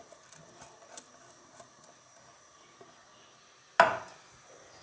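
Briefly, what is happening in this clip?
Dry rice being poured and tapped out of a container into a pot of boiling stock: a scatter of light ticks and patters.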